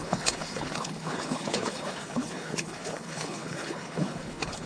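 Water lapping and trickling at the shoreline, a steady wash with scattered sharp clicks and knocks.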